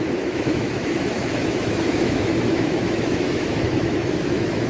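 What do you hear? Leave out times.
Outdoor wind noise on the microphone over a steady background hum.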